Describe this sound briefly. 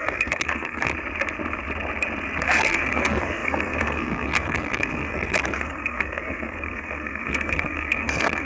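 Mountain bike rattling and clattering over a rough dirt singletrack, picked up by a camera on the handlebar: a steady rumble from the tyres and frame, broken by many sharp knocks as the bike jolts over the ground.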